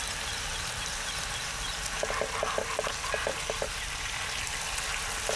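Chicken pieces sizzling steadily in a thick masala in a cast-iron skillet. About one and a half seconds in comes a quick run of light clicks as metal tongs turn the chicken against the pan.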